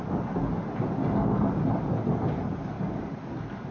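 Thunder rolling: a long low rumble that swells about a second in and then slowly fades.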